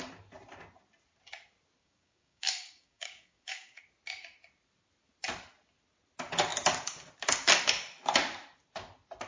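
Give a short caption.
Pliers wrenching and prying parts inside a Philips VCR's tape mechanism, metal and plastic clicking and snapping. First come scattered single cracks.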